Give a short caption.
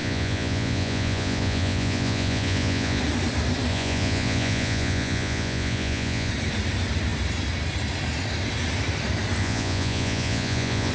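Coal train rolling past, a steady, continuous rumble of steel wheels on the rails.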